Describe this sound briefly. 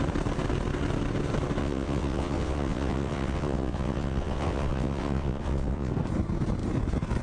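Wind buffeting the microphone over a small motorcycle's engine running steadily at cruising speed, with a faint steady engine note held through most of it.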